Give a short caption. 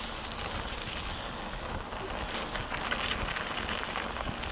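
Bicycle tyres rolling over a dirt track covered in dry fallen leaves: a steady crackle and rustle of leaves under the wheels, with a constant low rumble underneath.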